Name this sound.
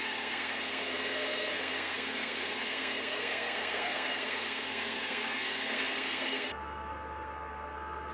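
belt grinder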